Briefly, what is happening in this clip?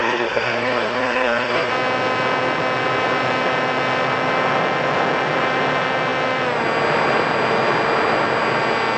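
Electric motor and propeller of a Sky Surfer RC glider running under power, heard from a camera on the plane: a steady whine over rushing air.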